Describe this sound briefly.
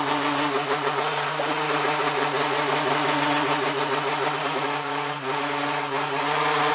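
Craftsman electric buffer-polisher running steadily while buffing rubbing compound on a plastic headlight lens.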